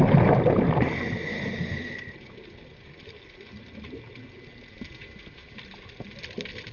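Scuba diver breathing out through a regulator underwater: a loud gush of bubbles for about the first two seconds, then faint crackling and ticking of the water.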